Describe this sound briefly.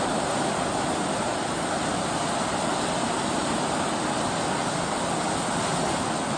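Steady mix of surf breaking and the engines of fishing boats running as they come through the waves, with no single event standing out.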